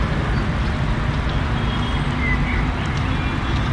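Steady outdoor background noise, mostly a fluctuating low rumble, with a faint brief high chirp a little past halfway.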